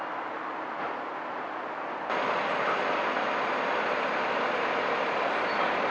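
Steady hum of road traffic, which gets abruptly louder and brighter about two and a half seconds in.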